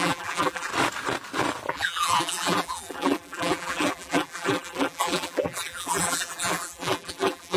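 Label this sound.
ice crunching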